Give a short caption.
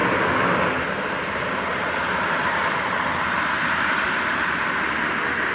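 Steady, loud propeller-aircraft engine noise.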